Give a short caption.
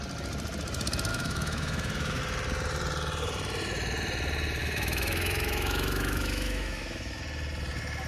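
Wooden motorboat's engine running steadily while the boat is underway, a loud continuous rumble heard from on board.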